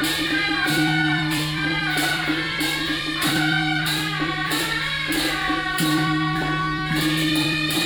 中壢永福宮, Zhongli Dist., Taoyuan City - Din TaoßLeader of the parade
Din TaoßLeader of the parade, Traffic sound, In the square of the temple
中壢區, 桃園市, 臺灣, 10 August 2017, 19:27